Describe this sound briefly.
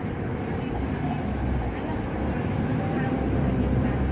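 Steady road and engine noise inside a car cruising on a highway.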